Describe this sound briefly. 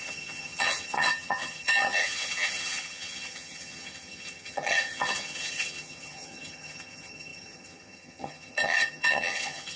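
Mackerel sizzling as it fries in coconut oil in a shallow pan, a steady hiss.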